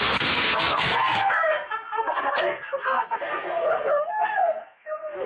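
People laughing, loudest in a breathy burst over the first two seconds, then ongoing laughter and excited voices.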